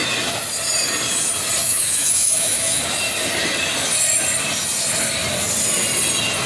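Norfolk Southern double-stack intermodal freight train's well cars rolling past: a steady rumble of steel wheels on rail, with thin, wavering high-pitched wheel squeals above it.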